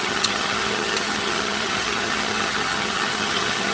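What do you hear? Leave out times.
Steady mechanical hum and hiss with a low drone.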